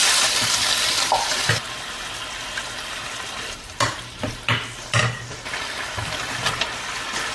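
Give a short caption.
Chicken breast and bean sprouts sizzling as they are stir-fried in a pan, with a spatula knocking against the pan now and then.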